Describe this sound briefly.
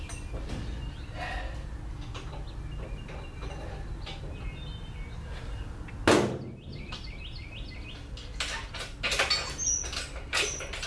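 Shop engine hoist being worked by hand.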